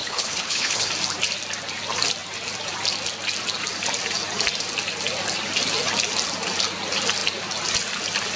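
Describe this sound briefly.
Water dripping and trickling in a dense, steady patter of drips.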